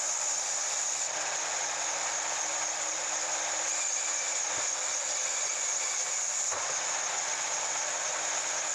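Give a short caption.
Band sawmill running steadily with its blade cutting through a coconut log: a loud, continuous whine and hiss. A few faint knocks from sawn boards being handled can be heard.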